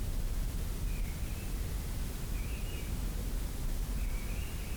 Luttons, UK - inside church ... outside mistle thrush ...
Recording made inside a church of a mistle thrush singing outside ... lavalier mics in a parabolic ... background noise ...